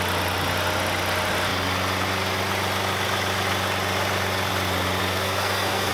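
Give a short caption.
Chevrolet S10 pickup's bare engine, with no hood, running steadily as the stripped truck is moved.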